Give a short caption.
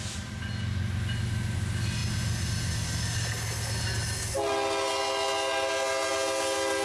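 Freight train approaching behind BNSF GE ES44DC locomotive 7789: a low diesel rumble builds steadily.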